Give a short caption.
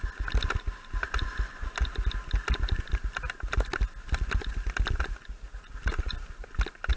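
A bike ridden fast down a rough dirt singletrack: steady rattling with many sharp knocks from bumps in the trail, and low buffeting of wind on the camera microphone.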